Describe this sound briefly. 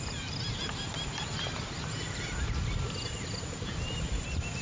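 Insects giving a steady, high-pitched drone in the vegetation.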